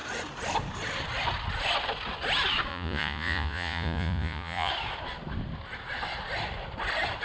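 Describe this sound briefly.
Losi Super Baja Rey 2.0 electric RC desert truck being driven on a dirt track: its brushless motor and drivetrain running with tyre and dirt noise, rising and falling as it speeds up and slows down.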